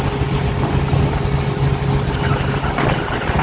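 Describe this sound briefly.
A boat's outboard motor running steadily, with wind on the microphone and water rushing past the hull.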